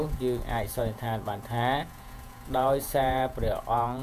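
Only speech: a voice narrating in Khmer, continuous and unbroken by other sounds.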